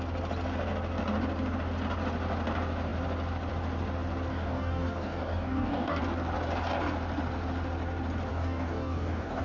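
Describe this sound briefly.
Single-drum road roller's diesel engine running steadily with a low hum as the smooth steel drum rolls over crushed stone, with a few sharp cracks of stones crunching under the drum.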